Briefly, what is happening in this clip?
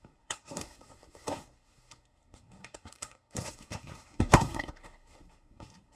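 Cardboard shipping box being opened by hand, with irregular bursts of scraping and rustling as the top is cut and the flaps are pulled up.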